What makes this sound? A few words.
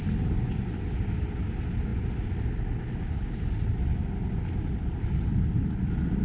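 door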